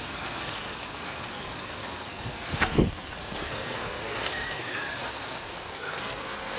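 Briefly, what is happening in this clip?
Heavy rain falling steadily, a dense continuous hiss.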